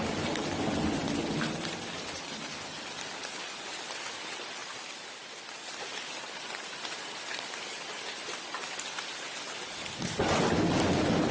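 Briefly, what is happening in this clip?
Steady rain with rolling thunder.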